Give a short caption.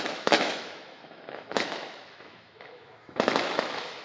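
Aerial fireworks exploding: about seven sudden booms, each rolling away in a fading echo.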